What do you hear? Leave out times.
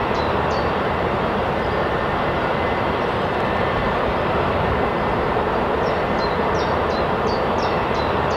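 Steady jet airliner engine noise. A bird sings two short runs of quick, repeated high chirps over it.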